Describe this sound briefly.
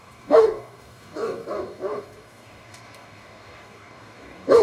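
Great Pyrenees giving loud, deep barks in short bursts of one to three.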